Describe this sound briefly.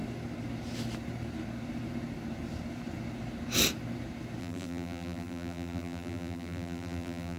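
Steady low hum of room noise.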